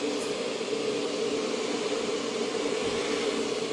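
Kitchen extractor fan running steadily: an even rush of air over a steady hum.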